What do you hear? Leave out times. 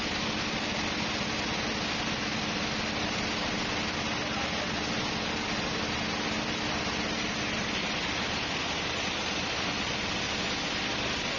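Large sawmill log saw and its drive running steadily, a constant loud mechanical noise with a low hum that holds even.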